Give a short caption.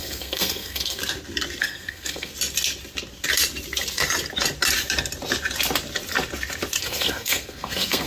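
Plastic cord zipper being zipped closed around a bundle of cables.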